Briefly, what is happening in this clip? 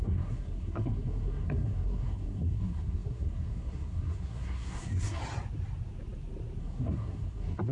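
Car driving slowly over deep, rutted snow, heard from inside the cabin: a steady low rumble from the engine and tyres.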